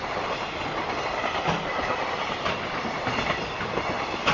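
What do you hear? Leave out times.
JR Freight container train passing at speed.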